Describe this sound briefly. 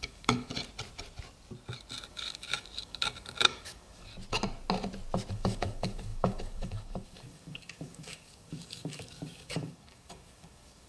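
Scattered scraping and clicks of hand-tool work on the cutter's wooden base.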